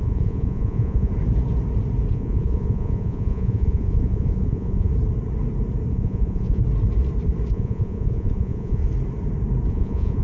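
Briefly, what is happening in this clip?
Steady low rumble of a car driving, engine and tyres on the road heard from inside the cabin.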